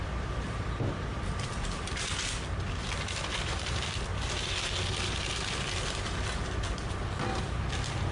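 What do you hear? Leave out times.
Fried fish strips being seasoned and tossed in a stainless steel bowl: a few sharp metal clinks.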